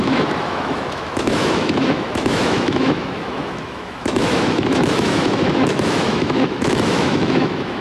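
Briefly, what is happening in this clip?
Daytime fireworks set off along the outfield.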